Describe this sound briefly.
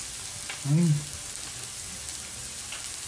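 Lamb chops sizzling steadily on a grill plate, with scattered small crackles.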